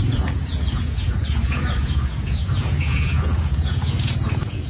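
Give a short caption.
Insects droning steadily at a high pitch.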